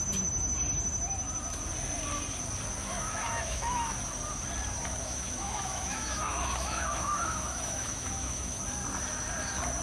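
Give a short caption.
A steady high-pitched insect drone, with scattered bird calls over a low background rumble.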